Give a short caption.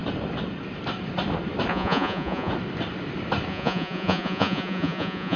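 A rake of passenger coaches rolling past, the wheels clicking and clattering over the rail joints with a continuous rumble underneath.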